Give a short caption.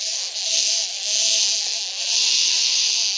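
House fly buzzing.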